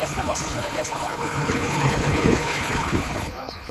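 Low engine rumble aboard a vehicle ferry with indistinct voices in the background; about three and a half seconds in the sound changes abruptly to quieter, sparse outdoor sound.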